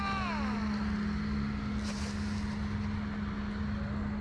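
Radio-control model airplane's motor and propeller whine, held steady and then dropping smoothly in pitch and fading about half a second in. A steady low hum runs underneath.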